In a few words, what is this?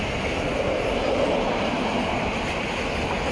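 freight train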